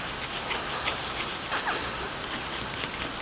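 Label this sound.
pencil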